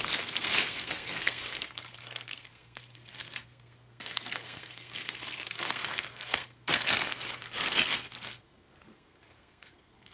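Plastic poly mailer bag crinkling and rustling in irregular surges as hands grip and handle it. The crinkling stops near the end, leaving faint room tone.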